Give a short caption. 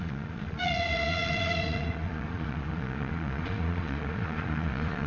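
A 2ES6 'Sinara' electric locomotive with a freight train approaching.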